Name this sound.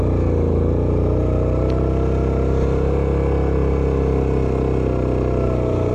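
ATV engine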